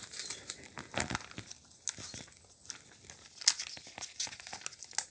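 Sticky tape being peeled off a clear plastic sleeve, with irregular crinkling and crackling of the plastic film and one louder crackle about two-thirds of the way through.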